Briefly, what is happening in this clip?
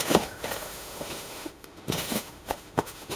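A bare hacksaw blade scraping and sawing into expanded polystyrene foam, scoring a line along the edge of a foam box.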